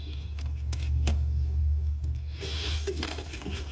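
Small plastic clicks and a brief scrape as fingers work a wire terminal into the back of a plastic engine-computer (PCM) wiring connector, with one sharper click about a second in, over a low steady hum.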